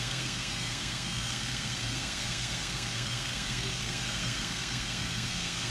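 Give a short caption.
Doosan DNM 5700 vertical machining center with its spindle running at a steady speed and no cutting.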